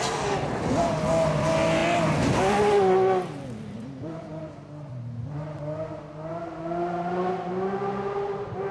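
Rally car at full speed on a gravel forest stage: engine at high revs with gravel rattling under the tyres as it passes close, cutting off sharply about three seconds in. Its engine then carries on more faintly, revving on into the distance.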